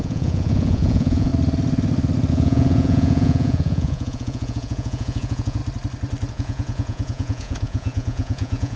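Off-road vehicle engine running at raised revs, then dropping about three and a half seconds in to a steady idle with a rapid, even putter.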